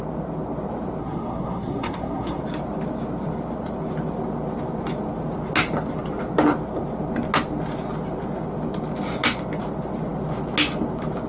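Small plastic parts of a V8 engine model kit being handled and fitted into a clear cylinder head by hand: about five sharp clicks and taps, spread over the second half, with a short rustle near the end.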